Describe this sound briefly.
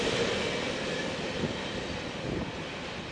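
The last covered hopper cars of a long freight train rolling past, steel wheels running on the rails.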